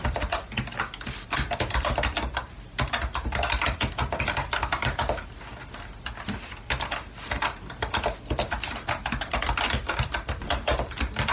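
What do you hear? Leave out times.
Typing on a KeySonic 595 compact 75% keyboard with unusual tactile membrane switches.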